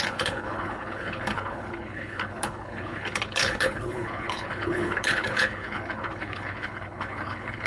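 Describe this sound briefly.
Marbles rolling through a plastic marble run, with a continuous rolling rattle in the plastic tracks and funnels. It is broken by many sharp clicks and clacks as the marbles drop through the tubes and strike the pieces, some in quick clusters.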